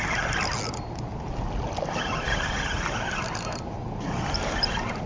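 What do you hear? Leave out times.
Spinning reel being cranked to retrieve line with a small fish on, its handle and gears turning over a steady rushing noise.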